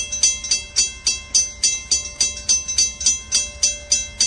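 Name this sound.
train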